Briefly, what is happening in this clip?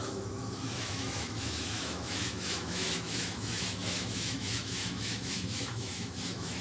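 A duster wiping a whiteboard in quick back-and-forth strokes.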